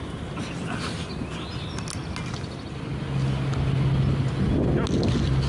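Outdoor ambience with a few sharp taps. A steady low hum sets in about three seconds in and grows louder.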